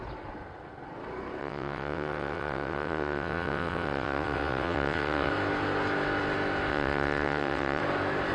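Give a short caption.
Kymco scooter engine while riding, under a steady rushing noise.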